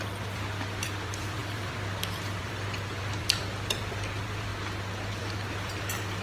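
A few light clicks of metal cutlery against a plate, spread out, the sharpest about three seconds in, over a steady low hum.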